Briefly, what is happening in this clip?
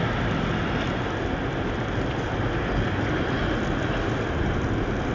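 Freight train of container wagons passing at speed.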